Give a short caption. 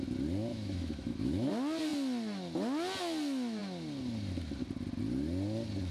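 2003 Yamaha YZF-R6 inline-four through a Laser Hotcam exhaust can, revved from idle in a series of quick throttle blips that rise and fall back.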